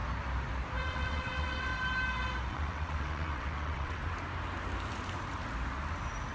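Steady low outdoor rumble of distant traffic, with one held, steady-pitched tone lasting just under two seconds about half a second in.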